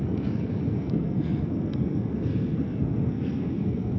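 Steady low rumble of a jet airliner in flight heard from inside the passenger cabin: engine and airflow noise.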